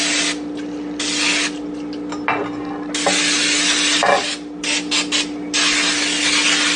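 Aerosol can of PAM cooking spray hissing in a series of bursts, a few of them short, as it coats a glass baking dish.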